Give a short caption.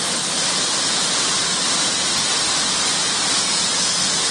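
Textile mill machinery running: a loud, steady, even noise with no breaks.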